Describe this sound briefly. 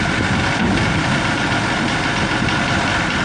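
A tractor engine idling steadily.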